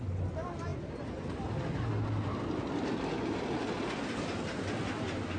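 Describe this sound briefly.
A loud rushing noise, dotted with faint clicks.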